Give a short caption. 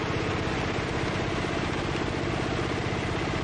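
Small engine running steadily at an even speed, driving a fish-feed machine that presses feed out into a pond.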